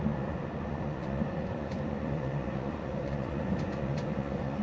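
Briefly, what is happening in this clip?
Cabin of a JR Hokkaido 789 series electric train running at speed: a steady rumble of wheels on rail with a held hum.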